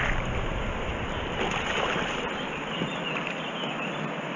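Shallow river water running and rippling close to the microphone. It eases off over the first couple of seconds, then goes on steadily.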